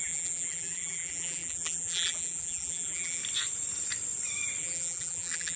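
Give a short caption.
Steady high-pitched drone of insects in the forest.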